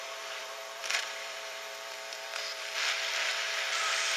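Ghost box sweeping through radio stations: a steady static hiss broken by sharp clicks near the start and about a second in, the static growing louder from about two and a half seconds in. Among the chopped fragments the ghost hunter hears a voice he takes as "the what" or "the one".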